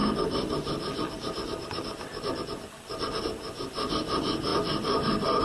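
Metal hand file rasping across a wooden backscratcher blank held in a vise, cutting a V-groove between teeth in short, rapid strokes, with a brief pause about two and a half seconds in.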